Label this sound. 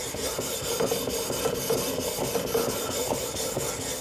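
knife sharpening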